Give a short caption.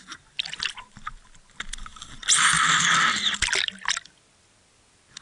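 Underwater sound picked up by a camera towed on a fishing line: a steady whine and hum.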